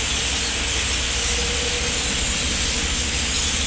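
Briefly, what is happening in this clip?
Steady din of a huge flock of birds flying over, countless calls and wingbeats blending into one continuous hiss, with a low rumble of wind on the microphone underneath.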